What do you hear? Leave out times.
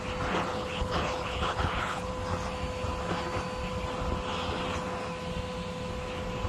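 Vacuum cleaner running steadily with a constant high-pitched whine. Short scratchy rustles come and go over it.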